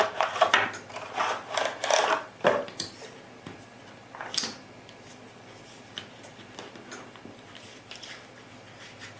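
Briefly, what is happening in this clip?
Cardboard cartridge box being opened and a plastic ammunition tray slid out of it.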